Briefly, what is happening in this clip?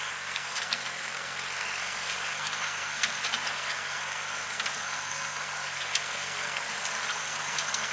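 John Deere 316 garden tractor's Onan B43 two-cylinder engine running steadily under load as its hydraulic rear tiller churns through sod.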